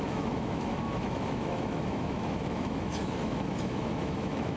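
Steady engine and airflow noise of an Airbus A320-family airliner, heard inside the passenger cabin on final approach with the flaps extended.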